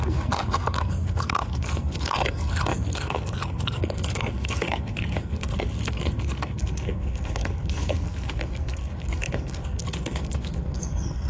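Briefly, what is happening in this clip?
A dog eating dry kibble from a stainless-steel bowl: irregular crisp crunches and clicks of chewing, with no let-up.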